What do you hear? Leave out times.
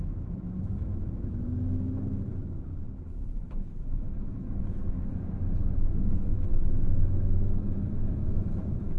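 Diesel engine of a Hino KL-HU2PMEK route bus pulling away and accelerating, heard from inside the bus.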